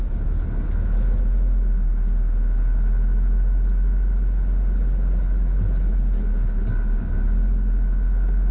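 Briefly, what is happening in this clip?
Jeep Wrangler engine running at low speed as it crawls over rock ledges, heard from inside the cabin as a steady low rumble.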